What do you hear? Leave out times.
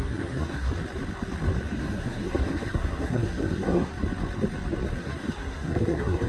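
Wind buffeting the microphone: a loud, uneven rumble that rises and falls in gusts.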